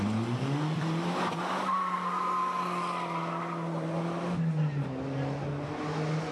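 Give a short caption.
Rally cars passing flat out, engines revving hard through gear changes.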